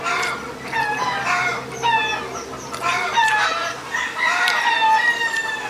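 Chickens clucking and calling over and over, with one longer drawn-out call about four seconds in.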